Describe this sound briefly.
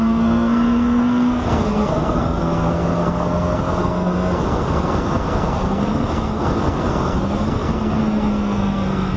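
Peugeot 104 ZS Group 2 race car's four-cylinder engine at hard throttle.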